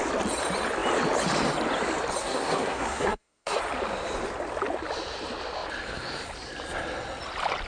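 Choppy river water running over a stony riffle, with splashing around a wading angler's legs. The sound cuts out for a moment about three seconds in.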